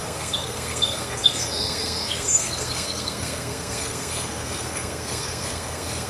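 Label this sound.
outdoor ambience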